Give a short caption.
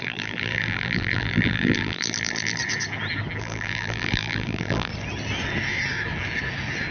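Marsh bird chorus: a continuous mix of other birds calling.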